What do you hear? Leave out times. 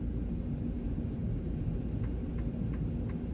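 Low, steady diesel rumble of a Freightliner Cascadia semi truck heard inside its cab as it creeps forward.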